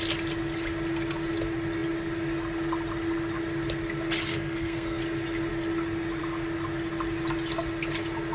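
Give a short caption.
Tap water running into a bowl in a stainless steel sink as hands swish and rub soaked black fungus (wood ear mushrooms) in the water, with small splashes and a steady hum underneath.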